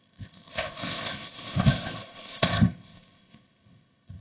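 Clear plastic bag crinkling for a couple of seconds as the plastic mounting legs of an aquarium light are pulled out of it, with two knocks from the legs being handled.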